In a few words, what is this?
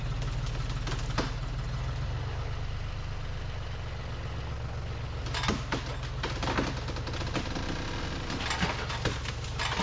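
tractor engine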